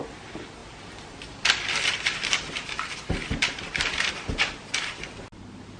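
Baking paper on a metal baking tray crinkling and rustling under hands setting down and pressing coconut-coated chocolate cookie-dough balls, with a few soft knocks on the tray.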